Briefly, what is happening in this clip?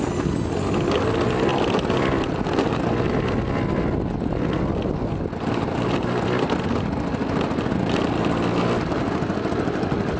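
Motor scooter engine running while being ridden along a rough dirt track, with road and wind noise.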